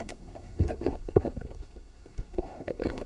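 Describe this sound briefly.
Rattling handling noise, a string of clicks and knocks.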